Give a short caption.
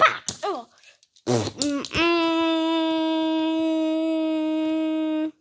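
A voice making wordless sounds: a string of short cries that swoop up and down in pitch.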